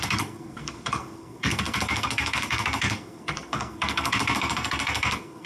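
Computer keyboard keys tapped in three rapid runs of about a second and a half each, with a few single key presses in between.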